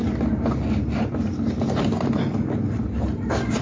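Small plastic clicks and scrapes as hands work a locking tab loose on an air cooler's swing-motor louvre assembly, over a steady low hum.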